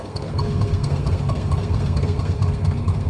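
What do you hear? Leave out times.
Arrow C-66 single-cylinder gas engine running at a slow, steady beat, each firing stroke a sharp pulse, as it drives an oil-well pumping unit.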